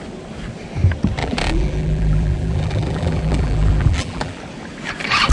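A boat motor hums steadily for about two seconds in the middle, among scattered clicks and knocks of a fishing rod and reel being handled. Near the end comes a louder, noisy rush.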